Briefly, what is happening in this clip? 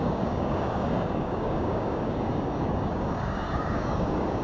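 Airflow of a paraglider in flight rushing over the camera microphone, steady throughout.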